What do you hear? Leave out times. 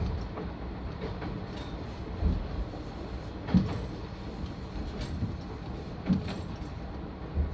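Isumi 350 diesel railcar running on jointed track.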